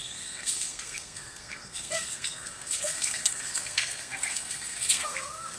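Scattered short calls and chirps from several birds, some wavering, mixed with brief clicks.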